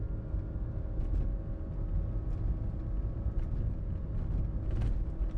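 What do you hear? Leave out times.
Light truck driving: steady engine and road noise, the engine note shifting to a new pitch several times, with scattered light clicks.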